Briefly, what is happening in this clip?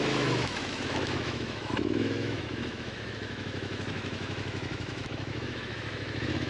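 Yamaha Ténéré 700's 689 cc parallel-twin engine with a Yoshimura RS-12 slip-on exhaust, running steadily off-road.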